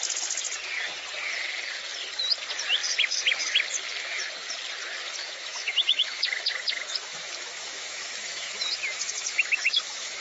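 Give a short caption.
Small birds chirping and trilling in short scattered bursts of quick notes, over a steady quiet hiss like trickling water.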